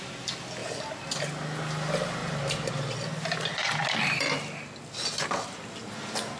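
Wooden chopsticks clicking and scraping against a styrofoam takeaway box as food is picked up. The clicks are scattered, with a louder cluster about three and a half seconds in and another a little later.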